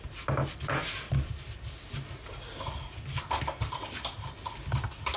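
Hand spreading cooking oil over a serving tray, rubbing and patting its surface. A few sharp knocks about half a second in, then rubbing and a quick run of pats and taps near the end.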